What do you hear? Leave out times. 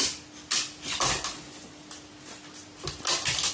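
Crow bathing in basins of water.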